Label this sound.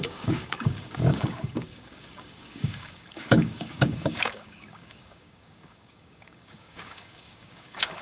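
fish splashing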